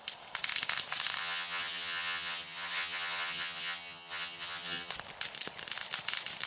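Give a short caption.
Dancing Diamonds firework fountain going into its crackling finale.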